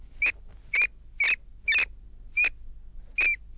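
Rat squeaking: eight short, sharp squeaks, about one every half second.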